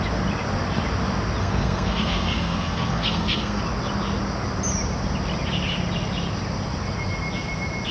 Taomi River, 南投縣埔里鎮桃米里 - Birds singing
Birds singing
Zoom H2n MS+XY
Puli Township, 桃米巷29-6號, 7 October 2015, 06:30